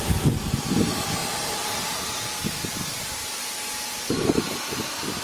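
Handheld Wagner electric paint sprayer running with a steady hiss as it sprays paint, with a faint steady motor tone underneath. Wind buffets the microphone in irregular low gusts.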